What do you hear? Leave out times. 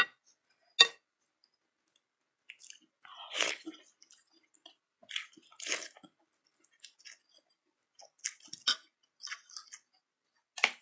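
Close-up eating sounds of a person having bakso (Indonesian meatball soup) with rice vermicelli: irregular wet chewing and smacking.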